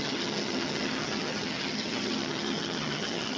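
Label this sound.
train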